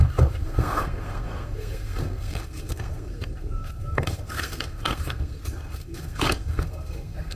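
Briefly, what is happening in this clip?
Scattered taps, clicks and rustles of cardboard being handled and worked by hand, over a steady low hum.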